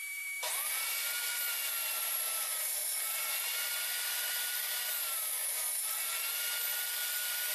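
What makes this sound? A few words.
table saw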